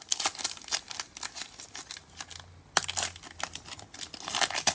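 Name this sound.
card pack wrapper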